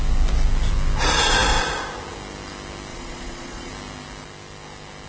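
A man sighs once, a breathy exhale of about half a second roughly a second in, over a low steady hum that drops away soon after, leaving quiet room tone.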